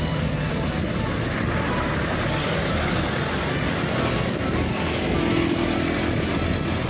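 Steady motor vehicle noise, as of engines and traffic on a road.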